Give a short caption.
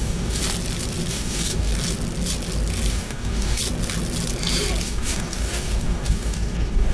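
Plastic cling film crinkling and crackling as it is pulled and crumpled over a face, a dense run of short crackles.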